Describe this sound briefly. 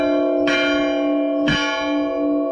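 Orthodox church bells ringing in the belfry. Smaller bells are struck in a fast, dense run over the long ringing tones of the larger bells.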